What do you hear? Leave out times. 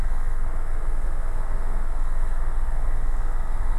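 Cabin noise of an Airbus Helicopters EC130 in level flight: the Safran turboshaft engine, gearbox and rotors make a steady, loud drone with a constant whine running through it. The engine is held at maximum continuous power for a power check.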